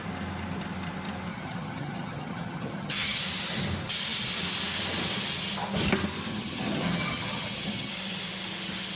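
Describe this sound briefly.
Paper tube winding machine running with a steady hum.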